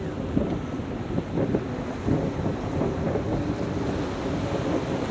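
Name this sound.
wind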